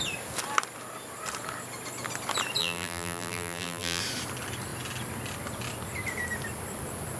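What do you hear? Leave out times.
Birds chirping in garden trees.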